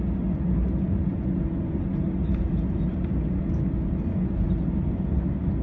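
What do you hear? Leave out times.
Airbus A321 cabin noise while taxiing: the engines at idle thrust and the cabin air make a steady low rumble.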